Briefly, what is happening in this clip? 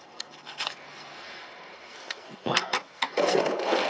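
Steel rebar being bent into stirrups on a hand-operated stirrup bender.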